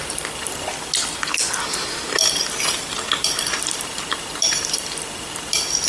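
Metal fork clinking against a plate as food is picked up: about seven sharp clinks, roughly a second apart, some with a short ring.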